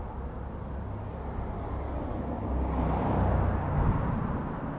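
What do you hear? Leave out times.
Street traffic going by.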